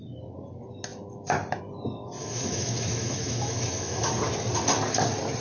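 Chef's knife chopping carrot on a wooden chopping board: irregular sharp knocks of the blade striking the board, loudest about a second in and again near the end. A steady hiss starts about two seconds in.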